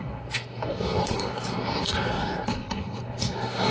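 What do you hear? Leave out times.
Small plastic clicks and taps as a USB stick is plugged into an original Snapmaker 3-in-1 3D printer.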